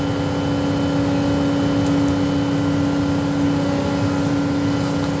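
Excavator engine and hydraulics running at a steady pitch, a constant hum with an even tone, while the boom moves a loaded bucket of dirt.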